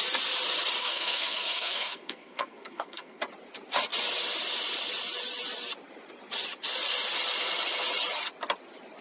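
Cordless drill driving screws into a wooden beam: the motor runs in three steady pulls of about two seconds each, with a short blip just before the last and small clicks between them.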